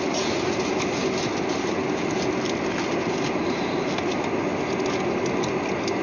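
Steady cabin noise inside a Boeing 747-400 taxiing, its engines running at low taxi power, with frequent faint clicks and rattles over the even rumble.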